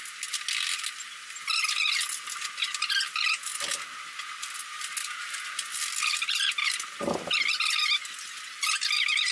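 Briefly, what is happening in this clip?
Squeaks and scrapes of hardware as casters and legs are fitted to the base of a sleeper sofa, broken by a few short knocks.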